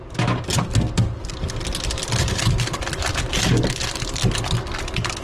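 Irregular light clicks and short rustles of hands peeling securing tape and handling the plastic fittings inside a new refrigerator.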